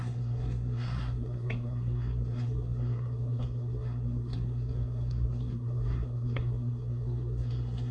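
Chewing a mouthful of raw cornstarch: irregular soft crunching and squeaky clicks, close to the microphone. A steady low hum runs underneath and is the loudest sound.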